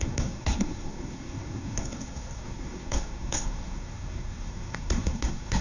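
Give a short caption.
Typing on a computer keyboard.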